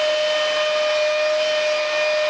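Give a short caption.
Electric motor and propeller of an RC park jet running at a high-pitched whine, its pitch stepping up and down with the throttle while the model is held by hand.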